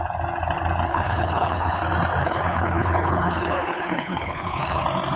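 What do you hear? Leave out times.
Belarus 510 tractor's diesel engine running steadily under load as it pulls a fully loaded sugarcane trolley.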